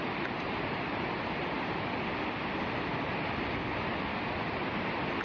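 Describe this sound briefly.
Steady, loud rushing of a waterfall, a cascade dropping through a chain of small pools into a white-water mountain stream in a rocky gorge.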